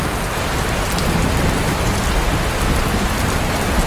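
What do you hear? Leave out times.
Steady rain falling over city rooftops, with thunder rumbling several times.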